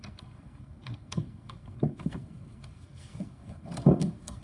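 Steel diamond saw chain clicking and clinking in light, irregular ticks as it is fed link by link around a chainsaw guide bar, with a slightly louder knock about four seconds in.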